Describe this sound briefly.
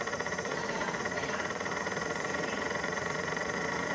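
A 3D internal crystal laser engraving machine running as it engraves inside a crystal block: a steady machine tone of several pitches with a rapid, even pulsing.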